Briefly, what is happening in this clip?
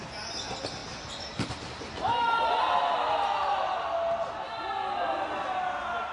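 Sharp slaps of a volleyball being struck and hitting the court at intervals, with players shouting and calling to each other, echoing in a large sports dome.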